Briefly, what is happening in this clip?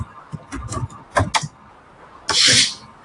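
Computer keyboard typing.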